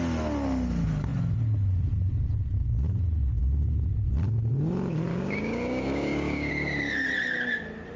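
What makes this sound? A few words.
car engine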